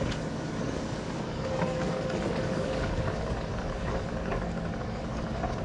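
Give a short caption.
Kubota compact track loader's diesel engine running steadily while it works, pushing and scraping up a pile of sawdust.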